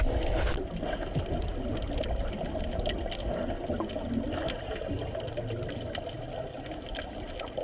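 Underwater sound picked up by a camera in the sea: a muffled, steady water noise with scattered small clicks. A few loud knocks come in the first second.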